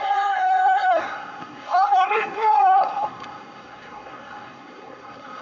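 A man's drawn-out shout of "bien", then a second long, wavering shout about two seconds in, followed by faint open-air background for the rest.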